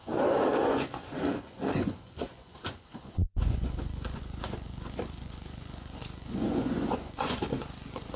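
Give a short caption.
Handling sounds of an MDF circle being positioned on a lazy susan: short scrapes of the board shifting, with scattered clicks and taps.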